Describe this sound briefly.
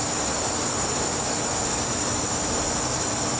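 Crickets singing in a steady chorus: a continuous high trill.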